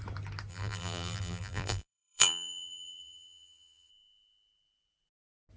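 A cat lapping water from a washbasin, small wet licking clicks over a low steady hum, stops abruptly. About two seconds in, a single bright chime rings out and fades away over about two seconds.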